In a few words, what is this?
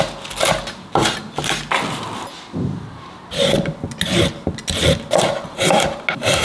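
knife chopping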